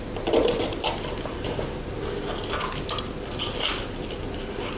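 Small knife cutting around the stem of a crisp green sweet pepper, with faint crunches and scrapes at intervals and a few sharper crunches, one about a second in and one nearly four seconds in.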